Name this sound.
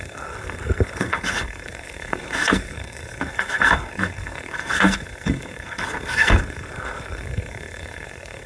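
sign slider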